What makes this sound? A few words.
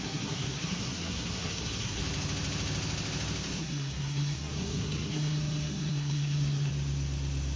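car engine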